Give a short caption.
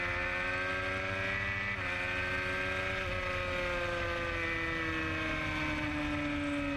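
Suzuki GSX-R600 K4 sport bike's inline-four engine with an aftermarket Werx exhaust, heard from onboard while lapping a track.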